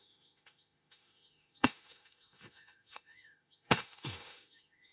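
Two sharp chops of a knife blade cutting into a young jackfruit, about two seconds apart, with a bird calling repeatedly in the background.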